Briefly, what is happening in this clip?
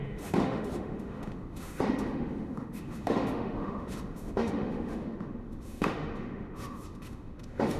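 Tennis rally.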